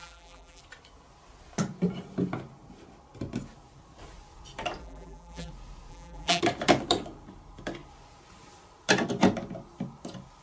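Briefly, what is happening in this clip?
Large plastic toy building blocks being handled and pressed together.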